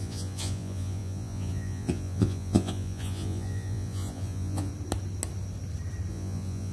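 Small plastic toy accessories handled by hand, a toy hairbrush picked up and turned in the fingers: about ten light plastic clicks and taps, the loudest about two and a half seconds in, over a faint steady hum.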